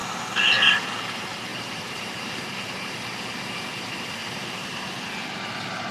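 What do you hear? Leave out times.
Truck engine idling steadily.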